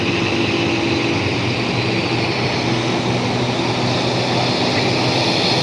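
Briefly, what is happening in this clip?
Steady airport-apron noise.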